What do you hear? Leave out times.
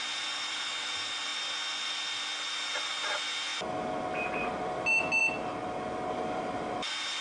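Compaq Portable II computer running through a reboot.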